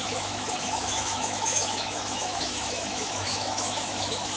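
Aquarium aeration bubbling steadily: streams of air bubbles from two air stones rising and breaking at the water surface, with a faint low hum underneath.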